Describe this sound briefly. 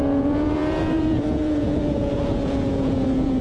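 Motorcycle engine heard from on board at full track speed.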